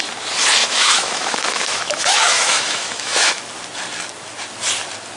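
Rustling of a padded winter jacket and crunching snow as someone moves and kneels, in several short swells, with a few sharp clicks about one and a half seconds in.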